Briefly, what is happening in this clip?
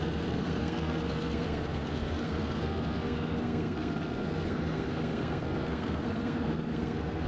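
Diesel-electric locomotives at the head of a loaded coal train working hard as they pull away, a steady heavy engine drone mixed with the rumble of the cars on the rails.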